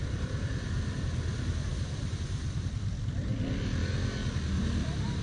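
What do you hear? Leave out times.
ATV engines running with a steady low rumble.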